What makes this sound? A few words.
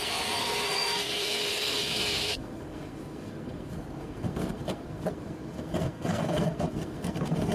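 saw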